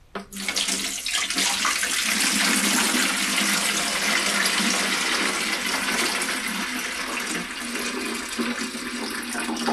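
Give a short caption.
Soaking water poured from a stainless steel bowl of soaked soybeans into a plastic watering can.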